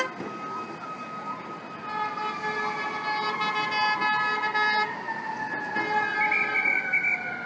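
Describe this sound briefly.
FDNY fire apparatus sirens in city traffic.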